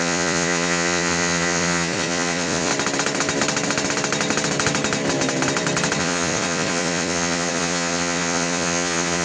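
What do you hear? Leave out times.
Yamaha RX-King's two-stroke single-cylinder engine running on a racing exhaust with a rough, rattling note, its revs wavering up and down as the carburettor is adjusted.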